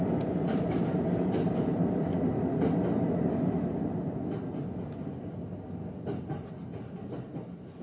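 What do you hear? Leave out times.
Running noise of a JR East E231 series train heard from inside a passenger car: a steady rail rumble with scattered clicks.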